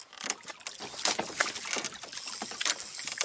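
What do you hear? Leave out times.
Kayak on the water, with water slapping against the hull in irregular splashes.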